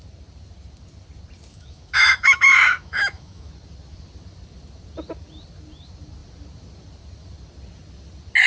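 A junglefowl rooster, used as a trap decoy, crowing twice: a short, choppy crow of a few clipped syllables about two seconds in, and a second crow starting near the end.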